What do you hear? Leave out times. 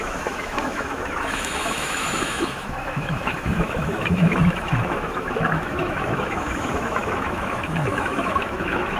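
Underwater ambience on a reef.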